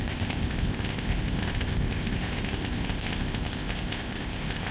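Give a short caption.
Steady rain falling on a puddle and wet gravel: a dense, even hiss of pattering drops.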